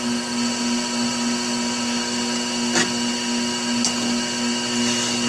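Electric potter's wheel running with a steady motor hum while a bowl is trimmed on it, with two short clicks about a second apart near the middle.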